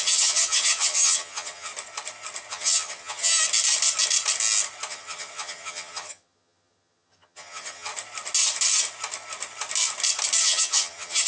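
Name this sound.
dot matrix printer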